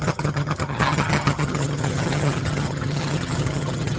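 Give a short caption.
Steady low rumble of a vehicle's engine with a rushing noise, as it travels under way.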